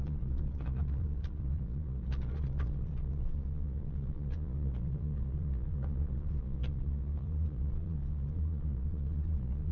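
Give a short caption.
Car driving along a gravel road: a steady low road and tyre rumble, with frequent sharp ticks of loose gravel hitting the car.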